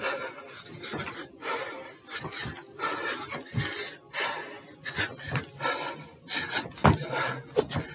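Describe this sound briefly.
A man panting hard from jumping exercise, in quick repeated breaths, with several dull thuds of his feet landing on a stair step.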